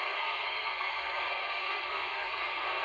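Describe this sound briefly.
CB radio speaker giving out steady static hiss with no voice in it: the 27 MHz channel is open and no one is transmitting.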